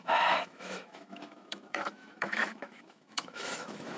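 A short hissing breath drawn after chilli heat, then a few light clicks, and a cloth rubbing over the mouth near the end.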